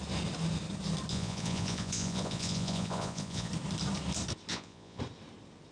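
Computer keyboard typing and mouse clicks: irregular light clicks over a low steady hum. Both cut off about four and a half seconds in, leaving near silence with a couple of faint knocks.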